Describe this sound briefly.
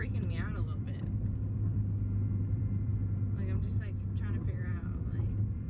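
Steady low drone of a car's engine and road noise heard inside the cabin while driving, with a voice coming and going over it in short stretches.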